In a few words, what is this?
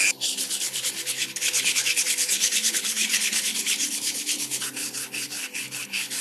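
spray gun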